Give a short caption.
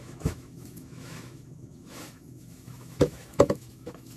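Plastic containers knocking and clunking as live mealworms are poured between a cut-open plastic jug, a plastic bucket and a wooden tray, with the soft rustle of the worms spilling and being stirred by hand. A few sharp knocks stand out.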